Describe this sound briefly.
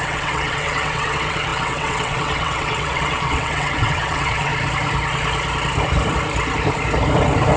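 Engine of a crash barrier installation machine running steadily, with a few short knocks.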